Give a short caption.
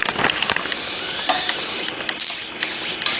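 High-voltage arcing from a CRT monitor's flyback (line output) transformer.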